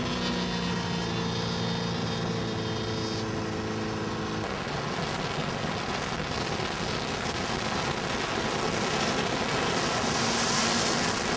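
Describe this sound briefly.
An RC catamaran speedboat's RCMK S254 Evo two-stroke gas engine running at high revs.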